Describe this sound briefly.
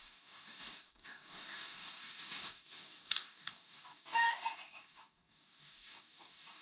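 Chickens clucking.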